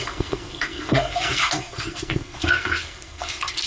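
Water splashing and plastic cups and a jug clattering as they are rinsed by hand in a wash basin, with one sharp knock about a second in.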